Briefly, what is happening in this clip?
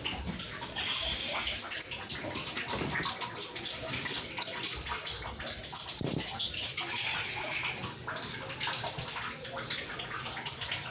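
Soapy wash water splashing and sloshing in a single-tub washing machine's tub as clothes are dropped in and pushed under, with irregular louder splashes.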